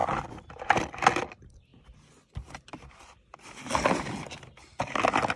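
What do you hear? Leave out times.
A cardboard box of Nosler .30 caliber bullets being handled and turned over, with a string of irregular scraping and clattering noises as the box and the bullets inside shift.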